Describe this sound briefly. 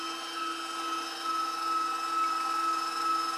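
KitchenAid stand mixer's motor whining steadily as its wire whisk whips egg whites for meringue.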